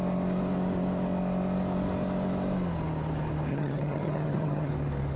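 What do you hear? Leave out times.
ATV engine running as the quad rides along a dirt track: a steady drone whose pitch rises and falls several times as the throttle is opened and eased.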